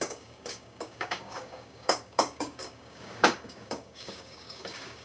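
Scattered light clicks and knocks of craft items handled on a wooden tabletop: a picture frame hung with Christmas ball ornaments set down and a hot glue gun picked up. The sharpest knock comes about three and a half seconds in.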